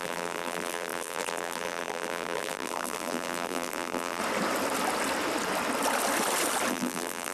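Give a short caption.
Shallow river running steadily over rocks, with splashing from wading feet and hands in the water.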